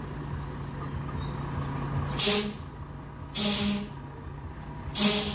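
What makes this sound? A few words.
truck air brake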